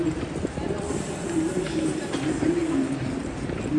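An indistinct voice talking, not clear enough to make out words, over steady outdoor street noise.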